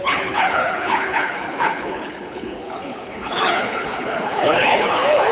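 A dog barking a couple of times in the second half, over a crowd's chatter.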